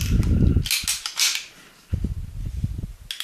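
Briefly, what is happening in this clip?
An AR-style rifle's action worked by hand: sharp metallic clacks and snaps of the charging handle and bolt carrier moving and slamming, with dull handling thuds in between. The bolt-override (brass over bolt) jam is being set up and cleared.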